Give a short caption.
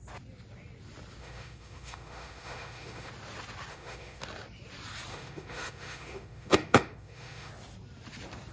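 Old upholstery staples being pried and pulled out of a wooden footstool seat with hand tools.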